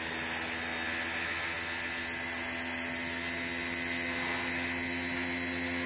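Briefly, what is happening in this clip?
Pressure washer running, a steady motor-and-pump whine under the hiss of its spray gun jetting water onto a car's door sill; the sound starts and cuts off suddenly.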